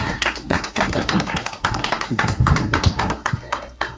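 Scattered hand claps from a small congregation, many irregular sharp claps a second, with quiet voices underneath.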